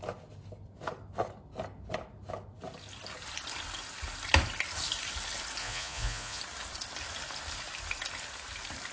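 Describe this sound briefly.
Potato wedges being mixed with flour and spices in a ceramic bowl: two knocks.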